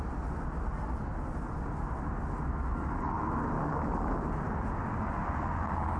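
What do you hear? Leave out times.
City street traffic.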